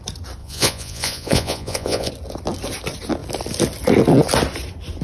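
A small cardboard toy box being torn open by hand: scattered tearing, crinkling and clicks, with a louder tearing burst about three and a half seconds in that ends in a sharp snap.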